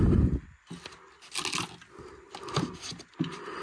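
Plastic DVD cases and discs being handled and shifted on a cardboard box, with a sharp clatter about one and a half seconds in and a few lighter clicks and rustles after it.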